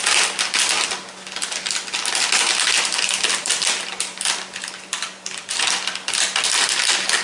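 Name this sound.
plastic bag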